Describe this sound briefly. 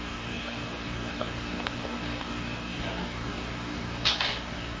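Small knocks and clicks of a toddler handling things in a cardboard box.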